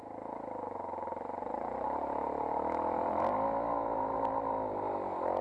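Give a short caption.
Dirt bike engine revving hard under load on a steep dirt hill climb, its pitch sagging and rising again.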